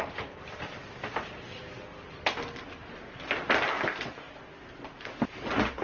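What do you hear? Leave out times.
Clear plastic sheeting crinkling and rustling in irregular bursts as it is pulled off a metal balcony railing and bunched up.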